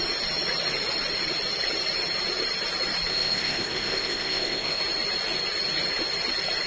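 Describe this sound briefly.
Steady tropical forest ambience: insects droning at a constant high pitch over an even rushing hiss, unchanging throughout.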